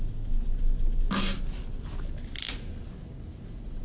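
A short cough about a second in, then a brief breathy noise, and faint high squeaks of a marker writing on a glass lightboard near the end.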